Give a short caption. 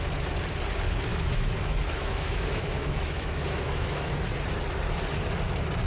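Heavy rain beating on a car's windshield and roof, heard from inside the moving car over a steady low engine and road rumble.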